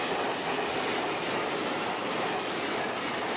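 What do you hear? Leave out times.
Freight train of open coal wagons rolling past: a steady loud rumble of steel wheels on rail with a continuous clatter of wheels over the rail joints.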